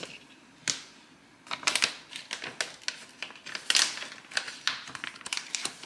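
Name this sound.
food packet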